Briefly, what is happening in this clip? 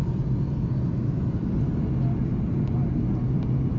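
Airliner cabin noise: the steady low rumble of a Southwest Boeing 737's jet engines and airflow, heard from a window seat as the plane descends to land.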